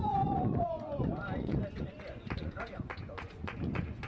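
Men shouting on a rugby pitch: one long drawn-out shout falling in pitch over the first second, then shorter calls and several sharp short sounds.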